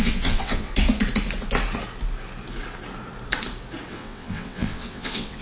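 Typing on a computer keyboard: runs of quick key clicks, in two spells with a thinner stretch in the middle.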